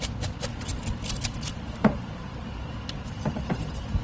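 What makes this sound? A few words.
fish scaling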